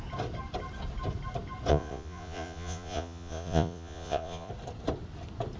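Irregular small clicks and knocks of hands working wires and pushing a spade connector onto a terminal in an air-conditioner condenser's electrical box, over a low steady rumble.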